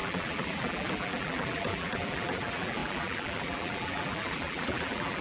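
A quick run of sharp knocks, about four a second for two and a half seconds, then two single knocks near the end, over a steady hiss of rain.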